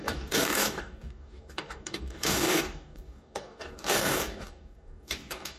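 Cordless DeWalt driver running in three short bursts of about half a second each, backing out the screws on the back of a washer's control console. A few light clicks sound between the bursts.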